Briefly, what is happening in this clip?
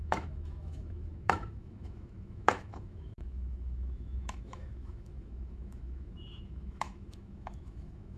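Handling of miniature plastic toy dustbins and dollhouse furniture.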